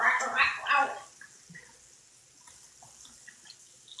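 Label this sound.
voice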